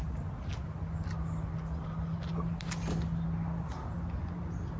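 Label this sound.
jump rope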